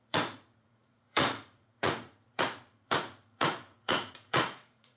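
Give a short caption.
A cast bronze hatchet chopping into a clamped piece of dry white oak.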